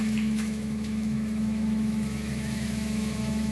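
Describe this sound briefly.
SANY excavator's diesel engine running steadily while its bucket scrapes and digs into broken rock and mud.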